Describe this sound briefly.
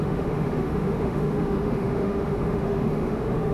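A car's engine and road noise heard from inside the cabin while it cruises at a steady speed: an even, unchanging drone with no revving or gear changes.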